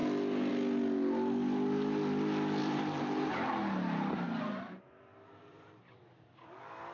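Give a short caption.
BMW E30 drift car engines at full throttle with tyre squeal.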